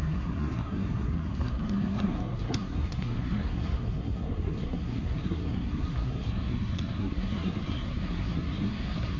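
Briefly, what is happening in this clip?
Wind rushing over the microphone of a moving rider, a steady low rumble with a faint constant whine above it and a few light clicks.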